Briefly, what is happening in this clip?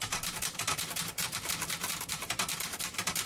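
Brother 200 manual typewriter being typed on at speed.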